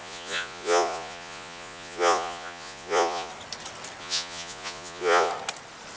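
A dog barking repeatedly, short single barks about a second apart, with a longer pause a few seconds in.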